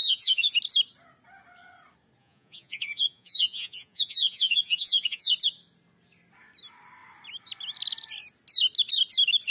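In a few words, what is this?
white-eye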